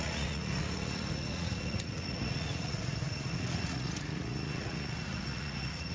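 Steady low rumble of road traffic, a motorbike passing on the road, with a thin, steady high-pitched whine over it.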